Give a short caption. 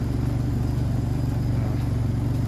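An ATV engine runs at a steady low throttle while the machine rolls slowly along a rutted gravel road, making an even drone with no change in pitch.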